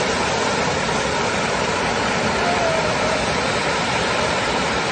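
Ocean surf breaking on a sandy beach: a steady, unbroken wash of waves.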